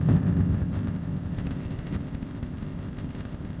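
Steady noise of jet engines and airflow inside an airliner's cabin, climbing shortly after takeoff, heaviest in the low range.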